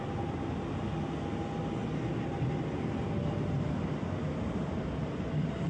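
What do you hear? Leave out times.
A Kintetsu 1252-series and 8810-series six-car electric train pulling out of a station. Rising whine as it accelerates, and the wheels clatter over the rail joints.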